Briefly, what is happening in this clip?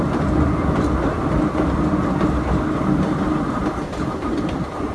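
Hakone Tozan Railway Moha 1 electric railcar running slowly around a very sharp curve, heard through a fully open window: steady wheel and running noise with a few clacks.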